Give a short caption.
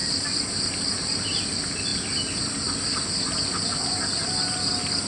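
A steady, high-pitched chorus of insects, one strand pulsing quickly and evenly, with a few faint bird chirps.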